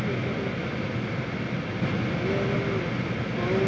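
Steady rumble of a vehicle driving, heard from inside its cabin.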